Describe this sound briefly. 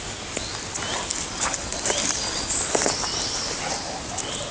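A dog sniffing around and moving over forest-floor litter, dry twigs and debris crackling and snapping under its paws.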